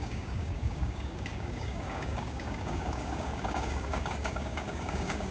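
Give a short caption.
Busy street ambience: a steady low engine rumble of traffic.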